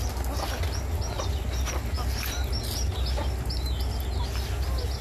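Birds chirping: many short, high calls in quick succession, over a steady low rumble.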